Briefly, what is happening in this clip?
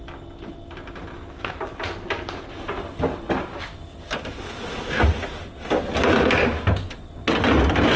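Plastic fridge drawers and shelves being handled and pulled out: a run of knocks and clicks.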